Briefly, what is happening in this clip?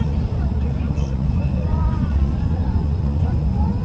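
Airliner cabin noise: a steady low rumble of engines and airflow, with faint voices in the background.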